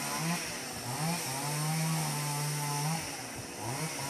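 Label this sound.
chainsaw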